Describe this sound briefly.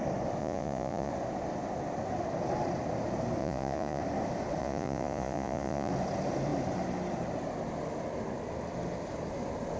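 Steady roar of sea surf breaking on the beach.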